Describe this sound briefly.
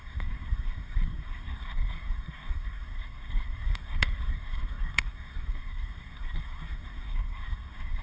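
Low, uneven rumble on the camera's microphone, the kind made outdoors by wind or by the camera moving while it is carried.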